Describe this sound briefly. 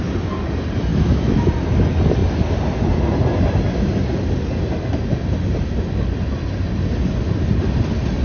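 Loaded freight cars (tank cars and covered hoppers) rolling past close by: a steady rumble of steel wheels on the rails, with the clickety-clack of wheels over the track.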